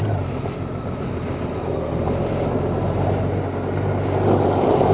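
Honda Gold Wing's flat-six engine running at low speed with a steady low hum as the motorcycle rolls slowly over a gravel road, with a noise of tyres on gravel that grows a little louder near the end.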